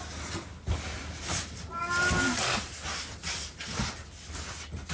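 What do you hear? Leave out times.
A domestic cat meowing several times.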